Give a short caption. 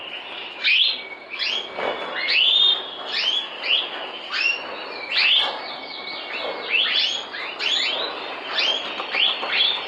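Red mosaic canary chirping.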